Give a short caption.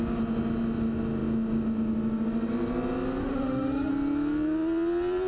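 Yamaha R6's 600 cc inline-four engine at high revs under a rider on track, with wind rushing over the bike.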